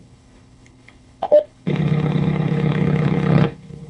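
A short click as the AnyTone 878UV II Plus DMR handheld is keyed, then a steady buzz with many even tones for just under two seconds while it transmits, cutting off abruptly when the key is released. This is the pulsing buzz typical of a DMR radio's transmission getting into the recording.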